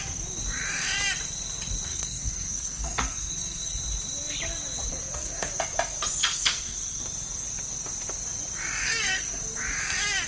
Parque Nacional Natural Amacayacu, Amazonas, Colombia - Pájaro Arrendajo
Este pájaro imita a otras aves, ranas y hasta machete afilando
20 August, ~18:00